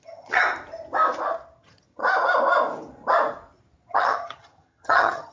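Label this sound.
dog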